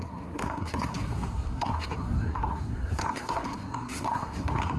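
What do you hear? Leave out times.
Handball rally.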